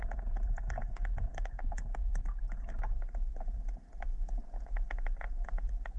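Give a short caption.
VMC Neon Mooneye jig head with a Jackall Rhythm Wave swimbait, retrieved along a rocky lake bottom and heard underwater.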